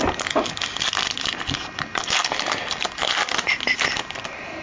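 Trading-card pack wrapper crinkling and crackling in the hands as the next pack is taken from the box, stopping about four seconds in.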